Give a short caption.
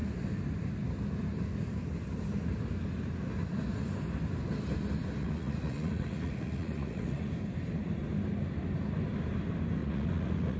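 Manifest freight train's cars rolling past at speed: a loud, steady rumble of steel wheels on the rails.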